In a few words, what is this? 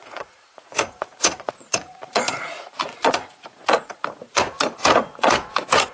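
hammer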